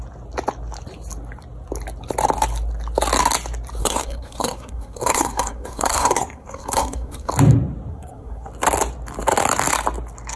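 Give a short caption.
A husky gnawing and crunching a hard treat held between its paws, with many sharp, irregular crunches.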